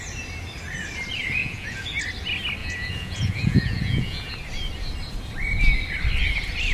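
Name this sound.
birds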